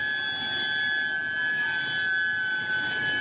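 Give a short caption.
Induction billet heating furnace running: a steady, high-pitched whine from the energised induction coils, over the rumbling noise of the billet line.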